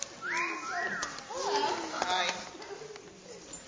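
Indistinct voices of a theatre audience talking among themselves, with a couple of high rising-and-falling voice calls about half a second and a second in, and scattered small knocks.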